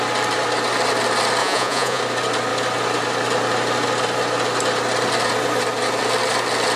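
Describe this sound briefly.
Bridgeport milling machine spindle running steadily with a drill bit cutting into a steel flywheel blank.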